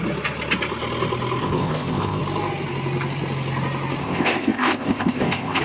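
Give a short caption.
JCB backhoe loader's diesel engine running steadily as its front loader bucket pushes through stone rubble.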